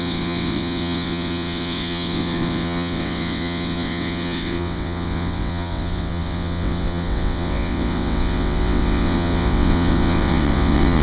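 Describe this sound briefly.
The engine of a manual push portable band sawmill running steadily while its band blade saws lengthwise through a red cedar log.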